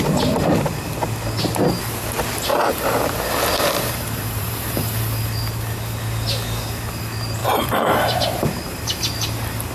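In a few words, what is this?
costume handling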